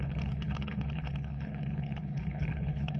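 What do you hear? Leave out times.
Engine of the camera-carrying vehicle running steadily at low town speed, heard up close.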